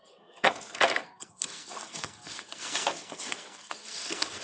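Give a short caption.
Plastic blister packs of toys on card backings being handled. The clear plastic crinkles and rustles in irregular bursts, with knocks as the packs are set down against one another.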